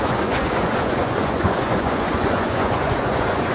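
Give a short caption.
Forest river rushing.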